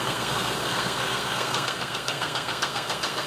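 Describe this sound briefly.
Fly cutter on a vertical milling machine taking a light finishing pass across quarter-inch steel: a steady machining noise with a rapid, even ticking as the single tool bit strikes the work on each turn of the spindle.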